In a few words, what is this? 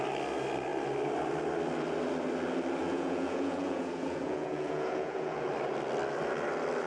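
motorcycle engine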